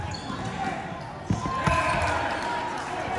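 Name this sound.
volleyball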